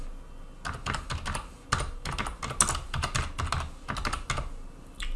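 Typing on a computer keyboard: a run of quick, uneven keystrokes as a short name is typed into a text field.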